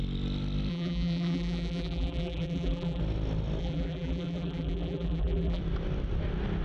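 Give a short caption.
A road vehicle's engine running close by on the street.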